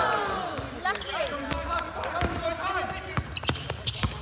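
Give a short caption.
Basketball game on a wooden sports-hall floor: the ball bouncing as it is dribbled, players calling out, and trainers squeaking on the court.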